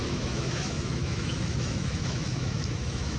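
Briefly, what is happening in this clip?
Steady low rumbling outdoor background noise with no clear monkey calls.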